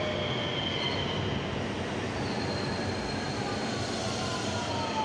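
Electric commuter train running past along the platform: a steady rumble of wheels on rail, with thin squealing tones that slide slowly lower. The last car goes by near the end.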